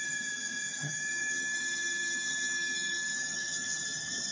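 Small electric motor from a Mantua 0-4-0 model locomotive running on the bench with a steady high whine and hum. It is running smoothly, with its commutator freshly cleaned of carbon and its bearings oiled.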